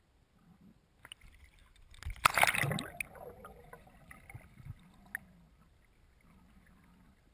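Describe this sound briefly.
Underwater water sounds picked up by a diving camera.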